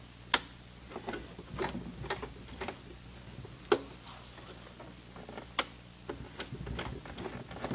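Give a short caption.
Baby Lock BL9 mechanical sewing machine worked slowly by hand-turning its hand wheel through the thick side seam of a jeans hem. Irregular soft clicks and ticks come as the needle is stepped a stitch at a time and the presser foot is raised and lowered, with four sharper clicks spread through.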